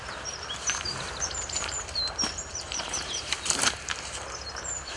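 Small birds chirping and twittering, many short high calls scattered throughout, over a low steady outdoor rumble, with a few faint knocks near the middle.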